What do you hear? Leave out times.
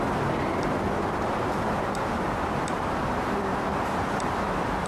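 Steady background hiss of an outdoor night recording, with about half a dozen faint, sharp little ticks scattered through it.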